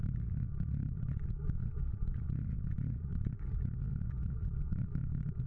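ATV engine running steadily under load while it climbs a rocky dirt trail, with many small knocks and rattles from the machine rolling over loose stones.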